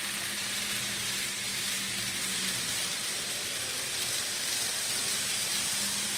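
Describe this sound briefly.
N scale model train running around the layout's track: a steady hiss with a faint low hum that comes and goes.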